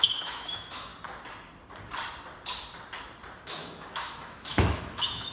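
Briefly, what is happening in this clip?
Table tennis rallies: repeated sharp clicks of the celluloid-type ball striking the paddles and bouncing on the table, with low thuds of footwork and a few short shoe squeaks on the wooden floor.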